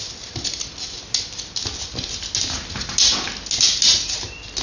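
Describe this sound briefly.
An adult dog and two puppies play-fighting on a wooden floor: claws clicking and scrabbling, with puppy yips.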